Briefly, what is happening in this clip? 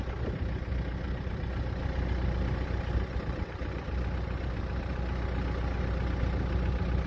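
Compact tractor's engine idling steadily.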